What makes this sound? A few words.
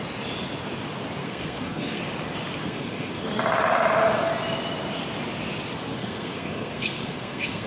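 woodpecker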